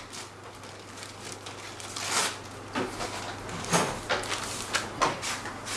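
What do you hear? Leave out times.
Metal scooter CVT parts (clutch assembly, clutch bell, variator pieces) being handled and set down on a steel workbench: irregular clinks and clanks, over a steady low hum.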